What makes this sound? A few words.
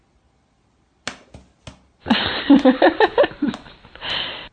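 cat paw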